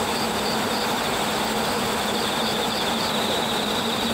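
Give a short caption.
Insects chirping outdoors: a high, rapid, steadily repeated chirping runs throughout over a low steady hum.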